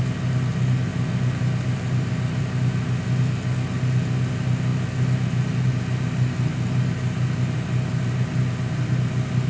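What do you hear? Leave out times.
Car engine idling steadily, heard from inside the cabin, with the air-conditioning compressor still engaged.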